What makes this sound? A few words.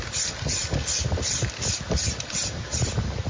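spray can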